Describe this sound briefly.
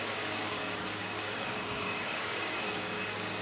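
Sebo X4 upright vacuum cleaner running steadily as it is pushed over carpet, a rushing motor sound with a steady high whine on top.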